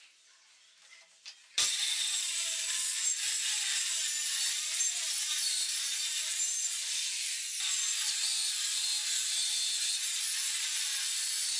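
Small handheld electric circular saw cutting through a plywood sheet: a loud, high-pitched whine of the spinning blade in the wood that starts abruptly about one and a half seconds in and then runs steadily.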